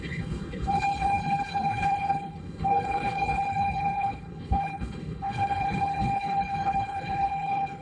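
Steam locomotive whistle of the Wildlife Express Train blowing a long, long, short, long pattern, the standard grade-crossing signal, on one steady note. Under it the train runs with a steady low rumble.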